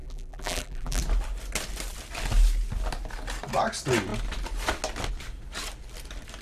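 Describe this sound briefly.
A sealed trading-card hobby box being torn open by hand.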